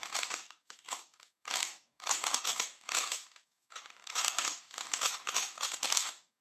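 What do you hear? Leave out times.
Plastic 3x3 Rubik's cube being turned fast.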